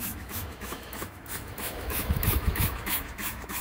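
Trigger spray bottle of wheel and tire cleaner being pumped rapidly at a tire, a short hiss with each squirt, about three a second. A low rumble rises about two seconds in.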